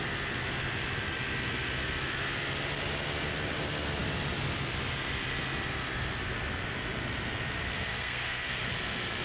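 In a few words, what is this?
aircraft propeller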